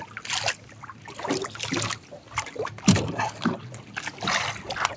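Sea water splashing and dripping as a hooked fish is lifted out of the water beside the boat, with irregular knocks and clatter from the catch and line being handled.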